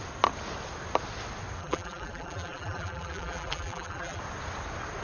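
Steady high-pitched insect drone, with a brief rustle right at the start and a handful of light clicks scattered through.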